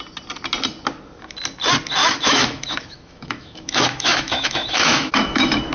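Ratcheting wrench clicking in short irregular runs as nuts are tightened onto bolts, with metal clinks of tools and hardware.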